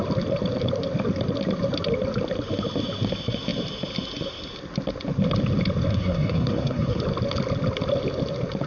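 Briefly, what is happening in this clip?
Scuba diver breathing through a regulator underwater.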